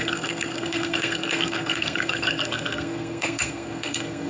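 A metal spoon stirs sugar and yeast into warm milk in a glass measuring cup, making light clinks and scrapes against the glass. A couple of sharper clinks come about three and a half seconds in, over a faint steady hum.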